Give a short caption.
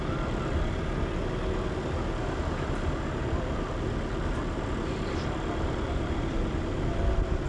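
A car driving, its engine and tyre noise a steady low rumble.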